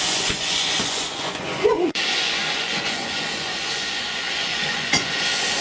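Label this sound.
cutting torch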